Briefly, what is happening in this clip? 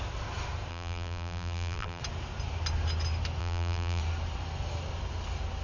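Hand tools working metal on a truck diesel engine's fuel filter bracket.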